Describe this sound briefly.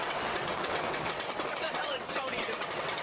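Rapid, steady mechanical clatter of a steel roller coaster train on its chain lift, its anti-rollback dogs ratcheting as it climbs, with riders' voices over it.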